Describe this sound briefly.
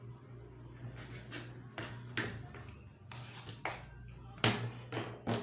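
Kitchen knife knocking on a wooden cutting board while chopping raw needlefish: a string of sharp knocks.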